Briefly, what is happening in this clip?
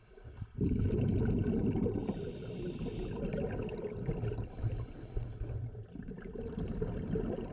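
Scuba diver breathing through a regulator, heard underwater: a hissing inhale alternates with a loud burst of exhaled bubbles, over several slow breaths.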